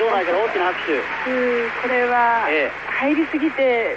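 Only speech: a television commentator talking, with some drawn-out vowels.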